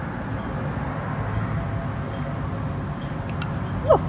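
Steady low outdoor background rumble, like distant traffic or wind on the microphone, with a faint tick or two and no distinct splash.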